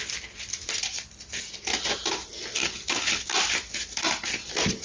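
Scissors cutting through a sheet of paper folded in half, a run of short, irregular snips with the rustle of the paper being turned.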